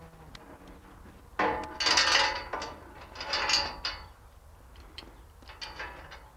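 Steel pipe livestock gate closed and its chain fastened: two bursts of metal clanking and rattling, about one and a half and three seconds in, then a few light chain clinks.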